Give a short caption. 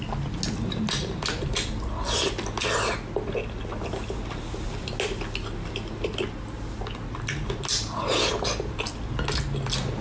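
Close-miked chewing and biting of braised pork belly, with irregular sharp mouth clicks throughout.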